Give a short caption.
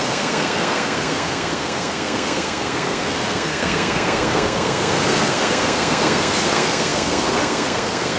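Typhoon Jebi's storm wind and heavy rain: a dense, steady rush that swells and eases several times as gusts come through.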